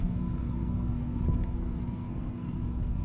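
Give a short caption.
The sportfishing boat's onboard machinery humming steadily, a low rumble with a constant tone, with a couple of short knocks on deck.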